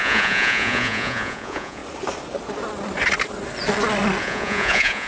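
Flies buzzing around a carcass, a hazy buzz that is strongest at the start and swells again near the end. Two short sharp clicks fall in between.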